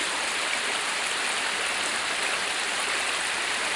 Chem. de la Préhistoire, Sauveterre-la-Lémance, France - La Lémance River
Tech Note : SP-TFB-2 binaural microphones → Sony PCM-M10, listen with headphones.
24 August 2022, 15:24